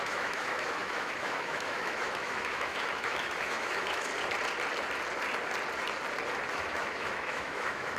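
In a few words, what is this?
applause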